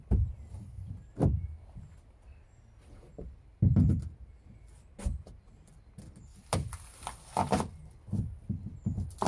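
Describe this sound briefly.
Pry bar working up plywood floor panels in a fiberglass speedboat: a string of sharp knocks and thuds.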